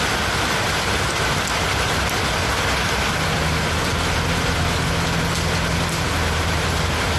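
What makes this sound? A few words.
background noise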